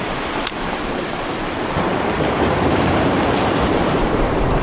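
Ocean surf washing against a rocky shore, a steady rush that grows a little louder about two seconds in, with one short click under a second in.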